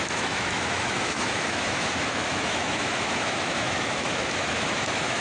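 Rushing creek water: a steady, even hiss with no change in level, with a few faint ticks on top.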